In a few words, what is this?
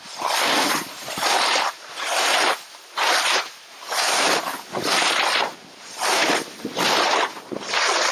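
snowboard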